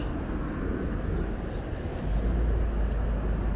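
Steady low outdoor rumble with a noisy hiss, growing heavier about halfway through; a bird chirps briefly at the very start.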